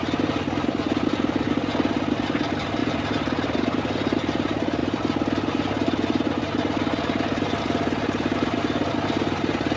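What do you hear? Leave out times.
Engine driving a homemade circular saw bench, running steadily.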